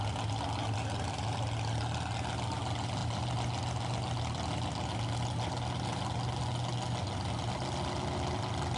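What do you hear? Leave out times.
Mud racing trucks' engines idling steadily.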